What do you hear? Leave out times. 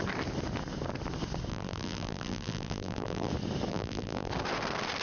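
Force 7–8 gale wind buffeting the microphone on the deck of a sailboat hove-to, with breaking seas rushing past the hull.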